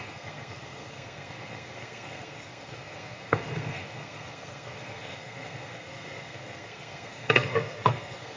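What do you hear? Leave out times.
Knife blade scraping and knocking against a paper plate as chopped meat is slid off it onto tortillas.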